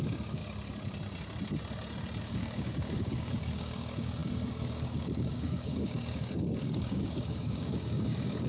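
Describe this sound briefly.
Swaraj 744 FE tractor's three-cylinder diesel engine running steadily under load while driving a rotavator through flooded paddy mud.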